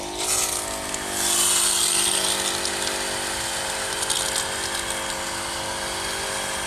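Motorised crop sprayer running steadily as it pumps, with the hiss of spray from the lance nozzle, loudest about one to two seconds in.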